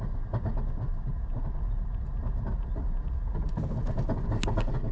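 Empty trailer rattling and clanking over a rough dirt road behind the towing vehicle, over a steady low road rumble heard from inside the cab. The rattle comes from the trailer running light, with no load on it.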